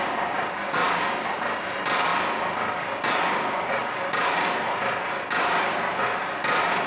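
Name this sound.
impacts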